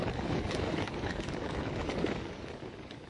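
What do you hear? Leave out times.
Hurricane-force wind buffeting the microphone, a low rumbling noise that swells and eases in gusts, over rough storm-driven water churning against a seawall.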